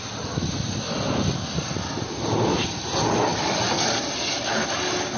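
Fire hose jet spraying water onto a burning truck's cab and engine bay: a loud, steady rushing hiss with spattering, swelling about two and a half seconds in.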